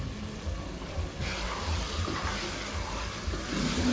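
Chicken pieces sizzling as they fry in a pot of onion and tomato; the hiss grows louder about one and a half seconds in.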